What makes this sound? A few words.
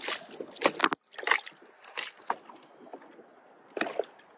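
water splashing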